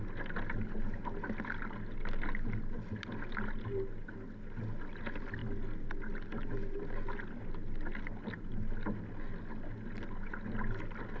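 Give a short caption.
Sprint kayak paddled hard at racing pace: double-bladed paddle strokes splashing into the water on alternating sides, with water rushing along the Nelo Vanquish hull.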